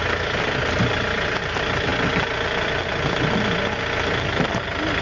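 Jeep engine idling with a steady drone.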